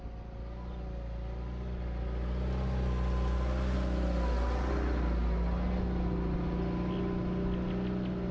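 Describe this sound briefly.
Low rumble of wind and riding noise.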